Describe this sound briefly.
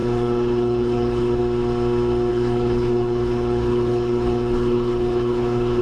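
Electric potter's wheel running at a steady speed, its motor giving a loud, constant hum with several overtones.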